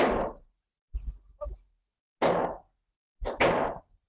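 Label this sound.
knock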